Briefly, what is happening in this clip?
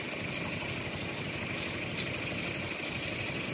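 High-pressure washer running steadily: the hum of its pump mixed with the hiss of the water jet hitting a mud-caked tractor's engine, frame and tyre.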